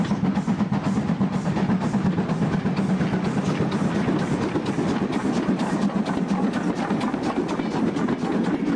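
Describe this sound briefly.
GWR 52XX class 2-8-0 tank steam locomotive No. 5224 working a goods train past at close range.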